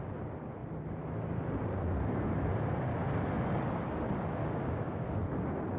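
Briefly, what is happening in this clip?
Car engine driven hard through a cone course.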